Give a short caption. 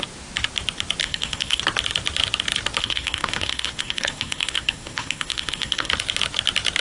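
Steady fast typing on a Lin Triple A mechanical keyboard with lubed Cherry MX Black linear switches, an aluminium plate with Poron foam and GMK Shoko keycaps.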